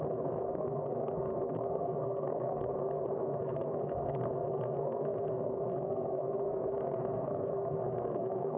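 Steady wind and road noise picked up by a camera on a moving bicycle, with a constant low hum running under it.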